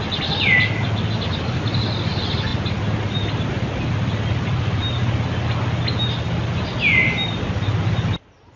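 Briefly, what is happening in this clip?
Outdoor ambience of birds chirping over a steady low hum.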